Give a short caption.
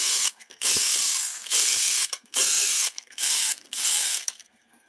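Cordless drill boring holes through a thin steel tomato can.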